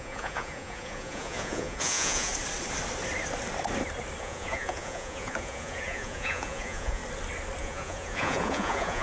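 Rain pattering on a lily-padded backwater, starting abruptly about one and a half seconds in, with a few short chirps. Near the end a splash rises on the water surface.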